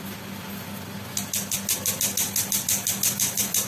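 Flour sifter clicking as dry flour mix is sifted over cake batter: a rapid, even run of sharp clicks, about seven a second, starting about a second in.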